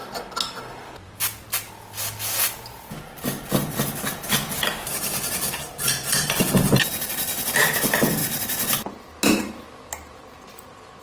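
Metal on metal: a flat steel tool scraping and rubbing against the rusty tank and fittings of an old gasoline blowtorch, in a dense run of strokes through the middle. Scattered small clicks of metal parts being handled come before it, and a single sharp knock follows near the end.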